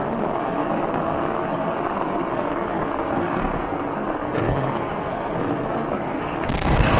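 Loud, steady road and engine noise inside a moving car, recorded by its dash cam. It swells louder for a moment near the end, as a lorry ahead crashes, and then cuts off abruptly.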